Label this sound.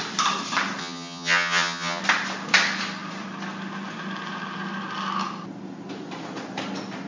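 knocking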